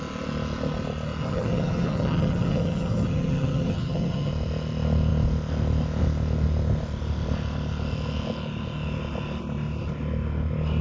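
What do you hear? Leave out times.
Tohatsu 3.5 hp outboard motor running steadily under way, with the hiss of water and wind over it.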